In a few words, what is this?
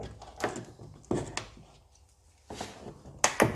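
trim clips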